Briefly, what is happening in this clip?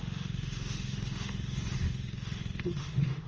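Quad ATV engine running as the ATV drives away uphill.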